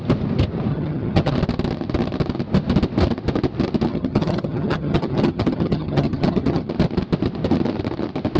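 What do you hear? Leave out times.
Fireworks display: many aerial shells bursting in quick succession, a dense run of bangs with no pause between them.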